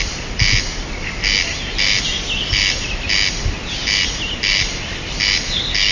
Soundscapes > Nature
CORNCRAKE and other night birds 2
corncrake and other night birds recorded with Zoom H1n
ambiance, ambient, birds, corncrake, field-recording, nature, spring